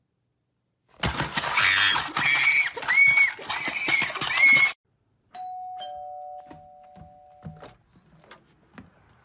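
A loud burst of noise with several short, high squeals that rise and fall, lasting about four seconds. About five seconds in, a doorbell chimes two tones, high then low, each ringing on for about two seconds.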